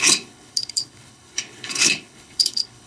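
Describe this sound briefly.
Steel pump-to-case bolts being lifted out of a transmission pump one at a time and dropped into a palm, clinking against the other bolts.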